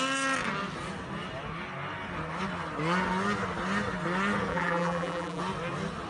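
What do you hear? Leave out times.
Several snowmobile engines revving, their pitch rising and falling.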